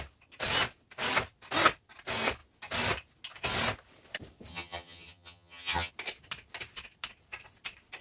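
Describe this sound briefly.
Ratchet wrench clicking as the lower engine block bolts are run down to 25 Nm: scattered light clicks and metal taps.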